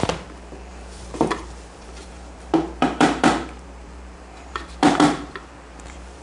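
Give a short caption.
Kitchen handling knocks: a plastic cutting board set down on a stainless steel counter and a blender jar knocked against it while blended spinach is emptied out, in about six short clusters of sharp clatter.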